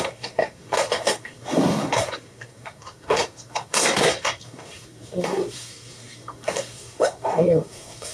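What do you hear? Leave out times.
Kitchen handling sounds: a string of sharp knocks and clunks as a glass bowl is brought down from a cupboard and set on the counter.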